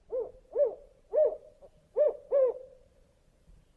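California spotted owl hooting: six short hoots, each rising then falling in pitch, the first few getting louder.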